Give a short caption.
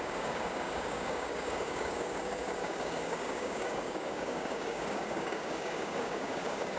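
New York City Subway train running past on steel rails: a steady rumble with a held squeal from the wheels.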